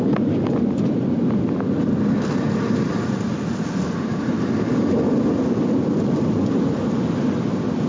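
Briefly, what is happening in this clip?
Automatic tunnel car wash machinery heard from inside the car's cabin.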